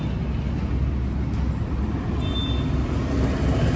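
An engine running steadily at idle: a continuous low rumble.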